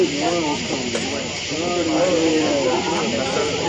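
Indistinct chatter of several spectators' voices overlapping, over a steady background hiss.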